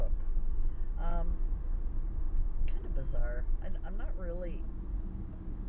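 Low road rumble inside a moving car's cabin, loudest for a moment at the start, with a woman's voice coming in briefly a few times.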